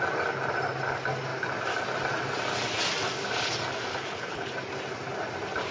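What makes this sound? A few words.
skis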